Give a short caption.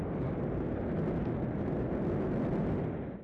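Rocket engines firing at liftoff.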